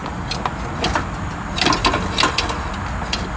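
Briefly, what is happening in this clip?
Sharp metallic clicks and rattles from the kerosene heater's igniter push lever being worked by hand.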